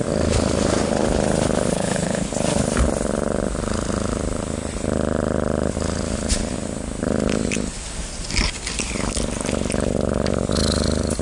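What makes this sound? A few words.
cat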